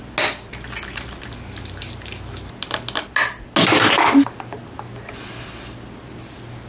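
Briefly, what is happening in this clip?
Close-up ASMR handling of skincare products: plastic bottles, pumps and caps clicking and tapping.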